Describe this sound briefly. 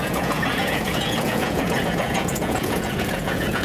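Four-wheel-drive vehicle's engine running steadily with tyre and rattle noise from driving over a gravel dirt track, heard from inside the cab.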